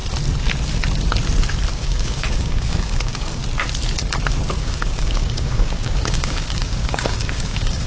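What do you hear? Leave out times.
Wood fire crackling: a steady low rumble with frequent irregular sharp pops and snaps.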